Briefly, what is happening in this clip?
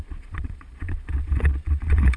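Haibike mountain bike ridden along a sandy forest singletrack, heard through a GoPro: a constant low rumble with frequent knocks and rattles as the bike goes over bumps.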